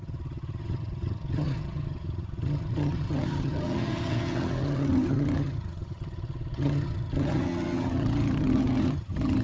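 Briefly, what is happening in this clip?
Off-road motorcycle engine revving up and down over and over as the rear wheel spins, trying to get grip uphill on leaf-covered ground.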